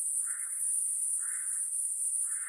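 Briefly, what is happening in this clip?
Iwasaki grass cicada (Mogannia minuta) singing a steady, very high-pitched buzz.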